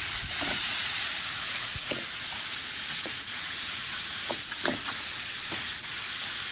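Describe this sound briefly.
Garden hose spray nozzle hissing steadily as water pours into a plastic kiddie pool.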